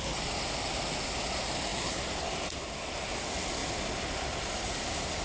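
Steady rushing noise of water spilling over a low concrete weir, mixed with distant traffic, with a single sharp click about two and a half seconds in.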